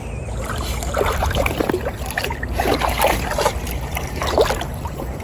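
Water splashing and sloshing in a plastic kiddie pool as a dog paws at the bottom, in irregular splashes that are loudest about three and four and a half seconds in, over a low steady rumble.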